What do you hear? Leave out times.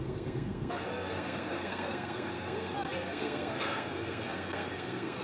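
Busy restaurant ambience: a steady rumble with indistinct chatter and an occasional sharp clink of tableware.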